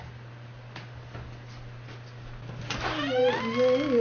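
A drawn-out vocal call with a wavering, sliding pitch, starting about three seconds in, over a steady low hum.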